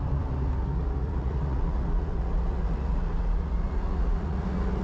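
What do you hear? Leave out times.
A car's engine heard onboard at track speed, with wind and road noise.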